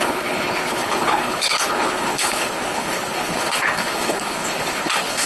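Sparse light clicks and clinks of plastic bottles and glassware being handled on a lab bench, a few short taps at a time over a faint room hum.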